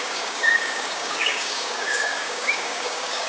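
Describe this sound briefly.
Birds chirping: scattered short whistled notes and quick downward-sweeping calls over a steady faint hiss.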